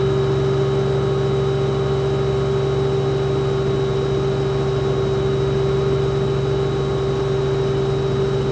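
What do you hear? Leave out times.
A steady hum of constant tones, one strong mid-pitched and one lower, that holds unchanged throughout.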